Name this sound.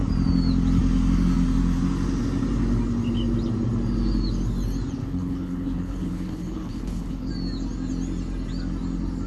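engine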